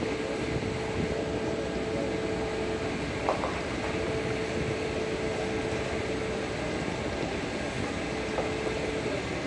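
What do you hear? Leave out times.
Engine of a Goldhofer heavy-haul trailer rig running steadily as it slowly carries a steam locomotive, a steady hum with a few light clicks and knocks.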